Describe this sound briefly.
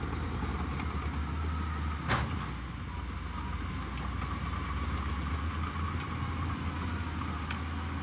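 Heavy earthmoving machine's diesel engine running steadily under load, a low drone with a fainter whine that slowly rises and falls.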